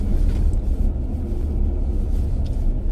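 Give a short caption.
Off-road vehicle running: a steady low rumble from the engine and drivetrain while driving over rough ground, with a few light knocks.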